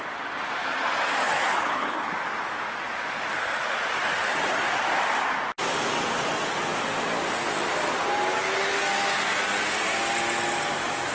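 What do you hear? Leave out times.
Busy city road traffic: cars and other motor vehicles passing one after another.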